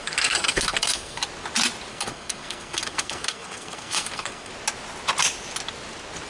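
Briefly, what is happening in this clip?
Camping gear being set up by hand: scattered light metal clicks and clinks from a folding cot frame, table and tent poles, with nylon fabric rustling.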